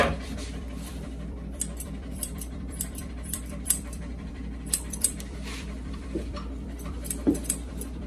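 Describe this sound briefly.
Grooming scissors snipping a toy poodle's face hair.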